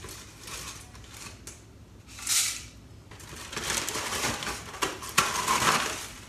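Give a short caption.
Wheaties flakes poured from the cardboard box into a plastic measuring cup and tipped into a stainless steel saucepan, a dry rustling rush in several pours.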